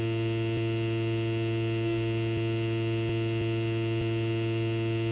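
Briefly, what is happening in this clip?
Steady electrical hum of a refrigerator running, heard from inside the fridge.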